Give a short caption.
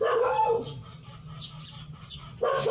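A dog barking.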